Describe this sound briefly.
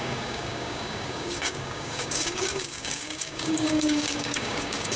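Crinkling and crackling of a thin clear plastic package being handled, a run of small crisp clicks that ends in one sharper snap.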